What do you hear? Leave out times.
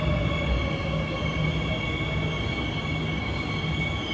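Hyundai Rotem-built Seoul Line 9 electric train moving slowly past platform screen doors.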